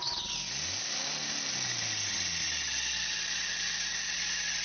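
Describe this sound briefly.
Electric winch on a Geo Tracker running under load while pulling the truck out of a creek.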